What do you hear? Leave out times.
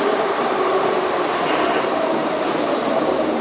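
Hamburg U-Bahn train running into an underground station and braking.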